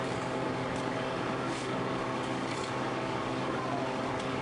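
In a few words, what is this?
hydraulic power unit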